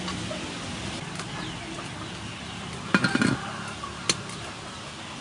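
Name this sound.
pot lid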